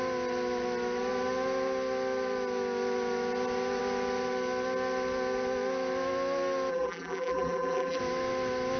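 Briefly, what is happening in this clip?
Miniquad racing drone's four T-Motor 1804 brushless motors and propellers whining in flight, the pitch rising and falling a little with throttle. It is heard through the onboard camera's microphone.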